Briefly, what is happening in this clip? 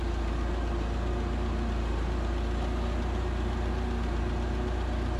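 Iseki PZ73 seven-row rice transplanter running steadily under way, its engine drone and planting mechanism making an even hum with a constant whine.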